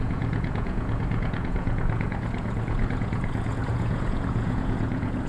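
An engine idling with a low, steady hum, a faint crackle running above it.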